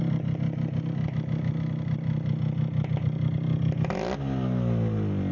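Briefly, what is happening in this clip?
Yamaha RX two-stroke single-cylinder engine idling through an S.U.R aftermarket silencer.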